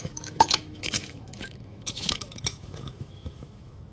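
A cobbler's metal hand tools working a shoe's heel: a run of sharp, irregular clicks and taps that thins out over the last second.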